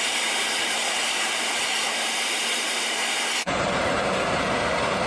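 Handheld gas torch burning with a steady hissing flame, heating a seized wheel bearing race on a steel spindle to free it. The sound changes abruptly about three and a half seconds in, becoming lower and fuller.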